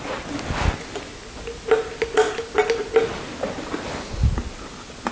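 Light metallic clicks and clinks of hand tools and fittings being handled on the shaper's cast-iron casing, with a cluster of brighter ringing clinks about halfway through and a couple of dull knocks.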